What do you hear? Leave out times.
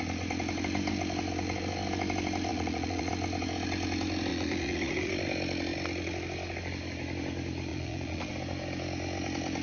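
Chainsaw revving up and down again and again as it cuts into the trunk of a dead tree during felling.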